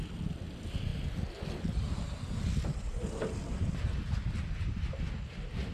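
Wind buffeting the microphone in a low rumble, with the steady hiss of a garden hose spraying fresh water onto a yacht's hull. The wind gets much louder near the end.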